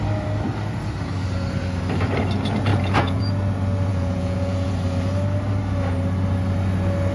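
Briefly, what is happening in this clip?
Komatsu PC200-8M0 excavator's diesel engine running steadily under working load.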